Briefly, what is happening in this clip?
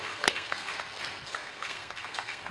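Audience applauding.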